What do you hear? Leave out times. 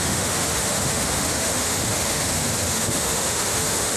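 Flooded waterfall and rapids: muddy water pouring over rock in a steady, loud rush.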